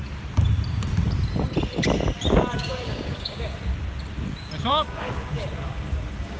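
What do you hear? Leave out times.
A basketball bouncing and being dribbled on a wooden gym floor during a game, with sharp echoing impacts throughout.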